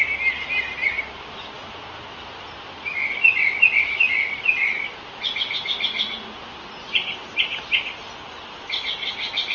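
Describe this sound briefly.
Dawn chorus of songbirds: short high chirps and trilled phrases follow one another with brief gaps, over faint steady background noise.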